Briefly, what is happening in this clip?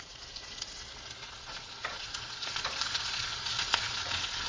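Chopped onion, dried red chillies and curry leaves sizzling in hot oil in a small iron tempering ladle while a spoon stirs them, the tempering (thalippu) for sambar.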